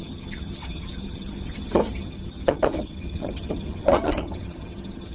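A glass jar with a plastic lid being handled, opened and set down among dishes on a table: three short knocks and clinks about one and a half, two and a half and four seconds in, over a steady low hum.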